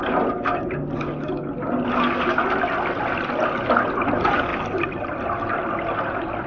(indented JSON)
{
  "title": "Friedelstr., Neukölln, Berlin - wastewater flow in tube",
  "date": "2014-08-24 14:05:00",
  "description": "at a different position",
  "latitude": "52.49",
  "longitude": "13.43",
  "altitude": "43",
  "timezone": "Europe/Berlin"
}